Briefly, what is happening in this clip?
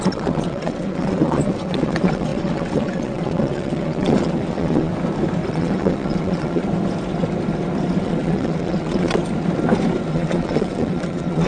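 Car cabin noise while driving over a rough, potholed gravel road: a steady low drone of engine and tyres, with frequent knocks, clicks and rattles as the car bounces over stones and holes.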